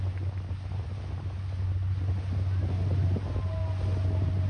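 Motorboat under way, its engine running with a steady low drone, while wind buffets the microphone and water rushes past in the wake.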